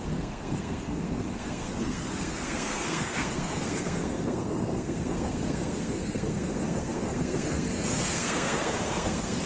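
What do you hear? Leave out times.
Sea surf breaking on a rocky shore with wind buffeting the microphone: a steady, loud rushing noise with a few brief louder surges.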